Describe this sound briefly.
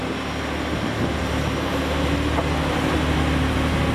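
KiRoShi 47 diesel railcars pulling away and passing close by. The diesel engines give a steady low drone with a note that rises slowly as the train gathers speed, over a wash of wheel and rail noise.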